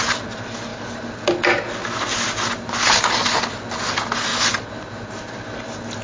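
Sheets of paper being slid and laid down on a table, rustling faintly in several short spells, with one light tap about one and a half seconds in.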